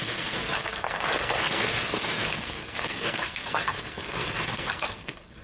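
Crinkling and rustling of packaging being handled, with sharp crackles, continuous for about five and a half seconds before fading out.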